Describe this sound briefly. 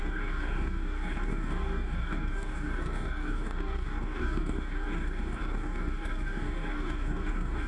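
Motorboat engine running steadily at speed while towing a water skier, with no change in pitch or level.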